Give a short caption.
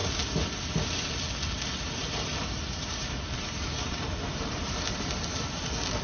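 Large homemade white flare of potassium nitrate, sulfur and flake aluminum burning with a steady hiss.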